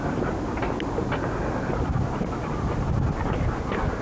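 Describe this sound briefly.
Footsteps of people and two dogs walking on a dirt trail: irregular scuffs and soft taps over a steady low outdoor background.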